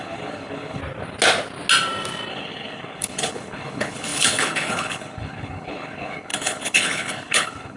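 Steel serving spoon clinking and scraping against the steel pot and the ceramic bowl as fish curry is ladled out: a scatter of sharp clinks, the loudest two close together about one and a half seconds in, one of them ringing briefly.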